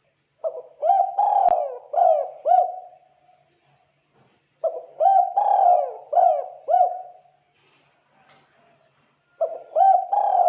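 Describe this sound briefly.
Spotted dove (tekukur) cooing.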